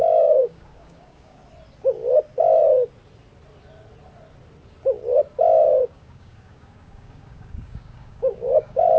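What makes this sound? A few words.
spotted dove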